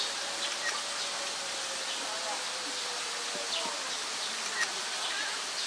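An insect buzzing with a steady, slightly wavering tone, with short bird chirps scattered through.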